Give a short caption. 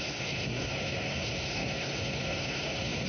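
Traxxas TRX-4 RC crawler's electric motor and gearbox whining steadily as it drives, heard from a camera mounted on the truck, over a steady hiss.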